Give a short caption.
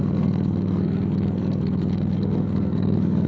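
Motorcycle engine running steadily at cruising speed, picked up by a camera on the bike behind its fairing, with a constant rush of wind and road noise.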